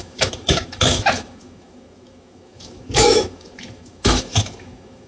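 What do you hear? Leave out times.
Scattered small clicks, scrapes and rustles, about a dozen in all, from a knife working into a northern pike's belly and hands gripping the slippery fish in paper towel on a plastic cutting board.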